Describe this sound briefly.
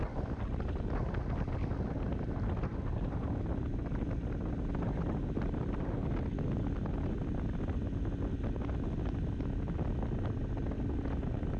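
Barton Volcano 50cc moped running at a steady cruising speed, its engine note holding steady under heavy wind buffeting on the microphone.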